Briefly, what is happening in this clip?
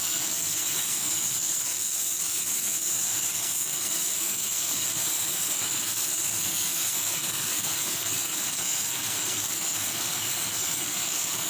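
Flour-dredged beef cubes sizzling in hot olive oil in a stainless steel wok: a steady frying hiss that holds at the same level throughout.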